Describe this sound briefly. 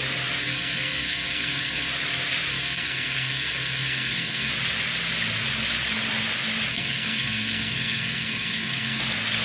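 Steady hiss with a few sharp taps of playing cards being put down on a table.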